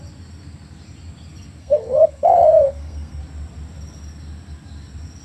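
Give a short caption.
Spotted dove cooing.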